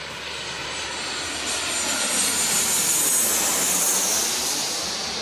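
Boeing 737 airliner on final approach passing low overhead, its twin CFM56 turbofan engines swelling to a loud rush about two and a half to three and a half seconds in. A high whine falls in pitch as the plane goes over, and the sound then fades.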